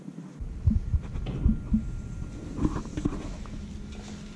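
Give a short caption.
Footsteps and scuffs on a hard stone floor.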